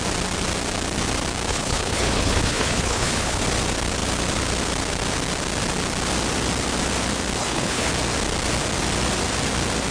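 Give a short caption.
A loud, steady hiss like static that covers the whole audio.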